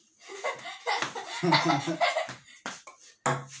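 A person laughing for about two seconds, then a celluloid ping-pong ball clicking a few times off the paddle and the wooden dining-table top.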